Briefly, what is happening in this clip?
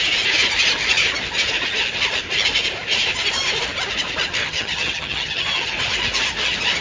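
A flock of gulls calling without pause while being fed, a dense tangle of high-pitched overlapping cries, with scattered flutters of wings.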